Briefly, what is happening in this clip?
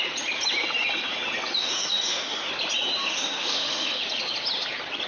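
Many birds chirping and singing at once, their calls overlapping without a break, over the steady rush of a waterfall.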